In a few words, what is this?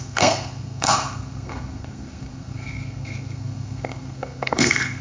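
slime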